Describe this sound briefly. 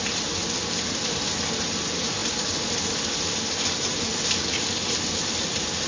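Heat-and-serve sausage links sizzling steadily in a frying pan.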